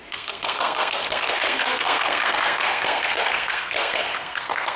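Audience applauding, starting under half a second in and thinning out toward the end.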